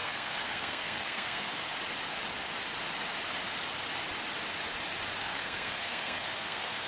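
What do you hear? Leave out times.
Steady rushing of a waterfall cascading over rocks.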